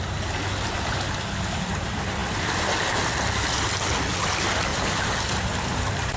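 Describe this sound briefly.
Sea waves washing over a rocky shore, swelling and easing in several surges, over a steady low wind rumble.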